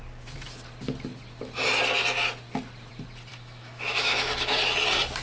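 Rotary cutter slicing through fabric on a cutting mat: two cutting strokes, a short one about one and a half seconds in and a longer one about three and a half seconds in.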